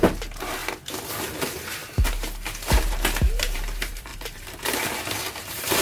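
Plastic bubble mailer crinkling and rustling in uneven bursts as it is handled and opened.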